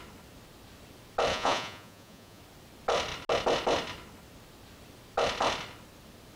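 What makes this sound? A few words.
door knock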